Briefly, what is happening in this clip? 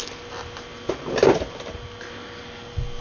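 Foil trading-card packs being torn open and their wrappers crumpled: scattered tearing and crinkling rustles with a few dull knocks.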